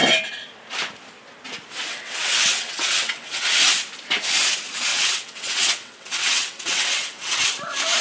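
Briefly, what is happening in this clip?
A knock.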